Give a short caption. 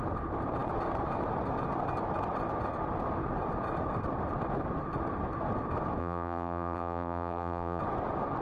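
Steady running noise of a vehicle travelling at a constant speed: a continuous rushing drone with a steady high hum, unchanging throughout.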